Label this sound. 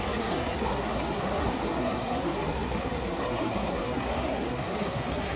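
weir water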